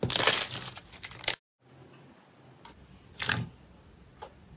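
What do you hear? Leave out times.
Slime being pressed, kneaded and poked by hand, giving crisp clicks and pops.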